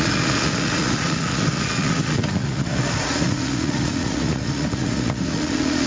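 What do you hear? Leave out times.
BMW GS motorcycle engine running steadily while riding at road speed, its note rising and falling only slightly.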